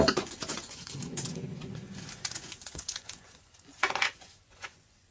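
Small steel dental picks clinking as they are set down on a workbench, then rustling and scattered light metal clicks as small gun parts are handled, with a sharper clink about four seconds in.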